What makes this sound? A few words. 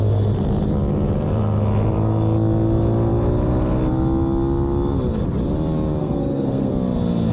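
motorcycle engine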